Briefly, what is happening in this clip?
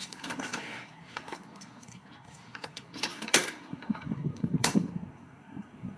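Handling noise from a phone being carried: rustling and rubbing against fabric, with low bumps and sharp clacks.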